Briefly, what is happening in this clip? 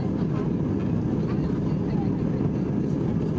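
Airbus A319's twin jet engines at takeoff thrust, heard from inside the cabin over the wing: a loud, steady noise through the takeoff roll and lift-off.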